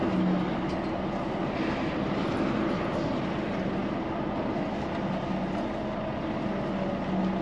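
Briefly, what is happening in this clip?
Steady drone of a running engine with a humming tone that wavers slightly in pitch, and a few faint knocks.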